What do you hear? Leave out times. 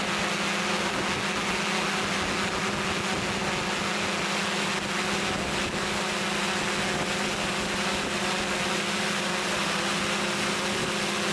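Steady drone of an aircraft's motor and propellers filming from the air, one constant low hum with fainter higher tones over it, mixed with wind rush.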